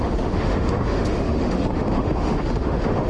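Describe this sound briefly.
Steady wind rush on an action camera's microphone as a mountain bike descends dry dirt singletrack at speed, with rumble and light clicking from the tyres and bike on the trail.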